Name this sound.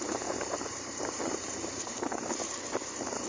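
motorcycle wind noise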